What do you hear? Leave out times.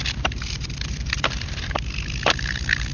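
Scattered small metal clicks, taps and scrapes as the aluminium cross slide of a Taig mini lathe is worked loose, lifted off the bed and handled.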